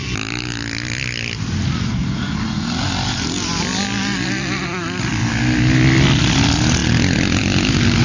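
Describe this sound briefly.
Several motocross dirt bikes racing, their engines revving up and down with throttle and gear changes.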